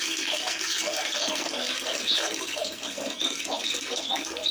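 Water pouring from a hose into a plastic chicken waterer, splashing steadily. Chicks cheep repeatedly over it in the second half.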